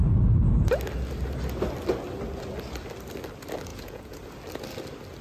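Low road rumble inside a moving car for just over a second, then a sudden cut to a hard-shell suitcase's wheels rolling over a stone floor, with small clicks and knocks from the wheels and footsteps.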